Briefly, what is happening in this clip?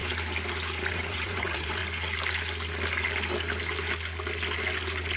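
Kitchen tap running steadily into a plastic basin of rice while the rice is rinsed by hand, the cloudy rinse water splashing off into the sink.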